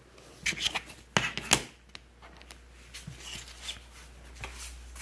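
Trading cards in hard plastic cases being handled and turned over: a quick run of sharp clicks and taps about half a second in, then soft rubbing and light ticks.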